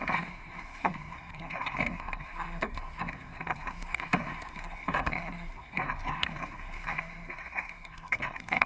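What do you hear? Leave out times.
Kayak being paddled through choppy water, heard from a camera on its bow deck: a steady wash of water against the hull broken by frequent, irregular splashes and slaps of spray.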